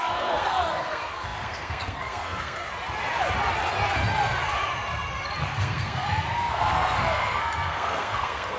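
Basketball game play on a hardwood gym floor: sneakers squeaking in short, repeated chirps as players cut and run, with a ball bouncing, over continuous crowd voices.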